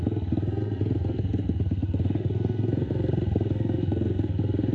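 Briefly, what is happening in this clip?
XPRO DB-X29 dirt bike's single-cylinder engine started from cold.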